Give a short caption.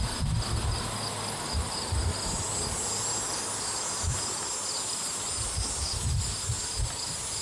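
Crickets or other insects trilling steadily as a fast, even pulsing.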